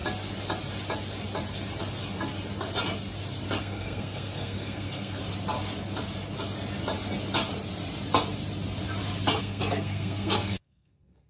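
Stir-fry sizzling in a flaming wok over a commercial wok burner, with a steady rush of noise under it and sharp metal clanks of the utensil against the wok every half second to a second. It cuts off suddenly near the end.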